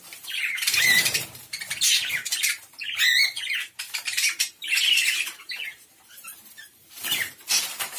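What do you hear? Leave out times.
Budgerigars flapping their wings and chirping in short scattered calls as they are caught by hand in a small wire cage, with rustling and knocks of the cage throughout.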